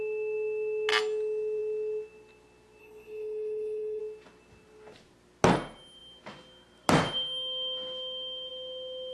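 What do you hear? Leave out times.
Two tuning forks struck in turn, each left ringing over the mouth of a water-filled graduated cylinder. The 427 Hz fork's tone swells loud in repeated pulses as the 20 cm air column above the water resonates with it. The slightly higher-pitched fork rings steady and quieter, out of resonance with the tube.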